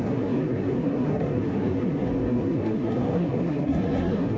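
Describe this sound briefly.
Steady jet engine noise heard inside the cabin of an Allegiant Air Airbus A320-family airliner rolling on the ground, an even rush with a steady hum through it.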